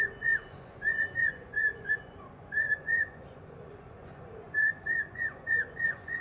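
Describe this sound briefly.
Cockatiel whistling.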